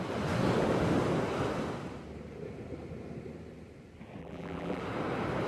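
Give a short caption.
Small waves breaking on a sandy beach and washing up the shore. Two waves swell and fade.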